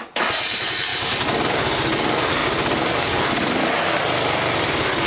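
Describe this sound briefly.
Moto Morini 350 (3½) V-twin kick-started.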